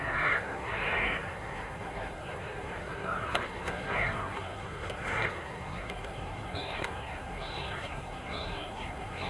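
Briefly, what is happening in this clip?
Birds calling over and over with short, arched calls, often two or three in quick runs.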